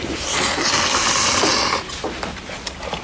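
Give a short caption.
People eating noodles at a table: long slurps, with chopsticks and bowls clicking and clinking.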